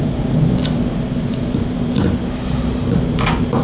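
A few light clicks and taps from hands handling a carbon-fibre drone frame while pushing a wire through it, with a small cluster of clicks near the end, over a steady hum.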